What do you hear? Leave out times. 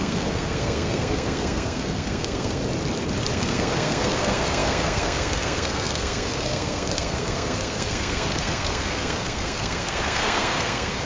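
Steady rushing noise of rain and surf.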